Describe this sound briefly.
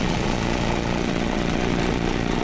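Scania L94UB bus heard from inside the passenger cabin while driving: its engine running under the drive of a ZF automatic gearbox over steady tyre and road noise.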